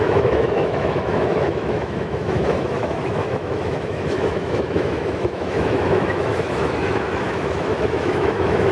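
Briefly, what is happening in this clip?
Freight cars of a long train rolling past close by: a steady rumble of steel wheels on rail, broken by repeated clicks and clacks as the wheels cross rail joints.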